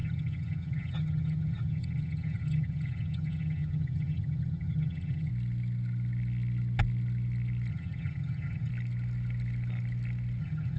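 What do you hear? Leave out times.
Steady low hum of a submerged pond pump and filter heard underwater, with a few sharp knocks scattered through it.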